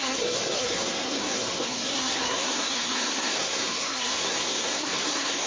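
Batter-coated masala chicken deep-frying in a large wok of hot oil, sizzling steadily with a dense hiss. A vehicle horn sounds briefly at the start.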